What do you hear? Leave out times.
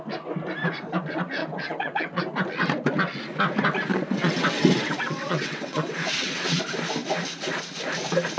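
Ducks and chickens calling over one another in a pen, many short quacks and clucks in quick succession.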